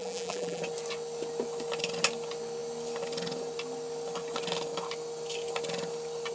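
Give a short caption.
Light clicks and taps of small plastic and metal phone parts being handled and pried, over a faint steady tone.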